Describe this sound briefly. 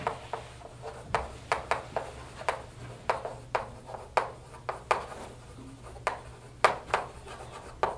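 Chalk writing on a blackboard.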